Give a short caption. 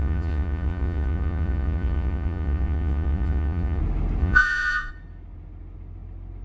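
NER electric railcar 3170 departing.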